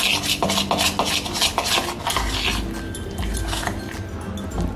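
Steel spoon scraping and clacking against a steel bowl in quick repeated strokes as thick jowar-flour batter is stirred with water. The strokes thin out and grow quieter about two seconds in.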